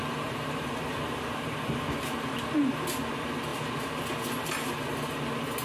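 A steady mechanical hum, with a few light scrapes and clicks as a small brush scrubs a crab's shell.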